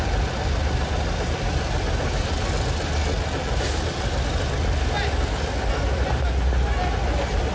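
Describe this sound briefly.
Steady low rumble of road traffic and vehicle engines, with faint voices in the background.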